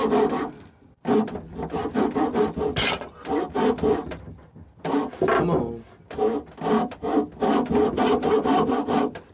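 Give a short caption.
Coping saw cutting through birch by hand.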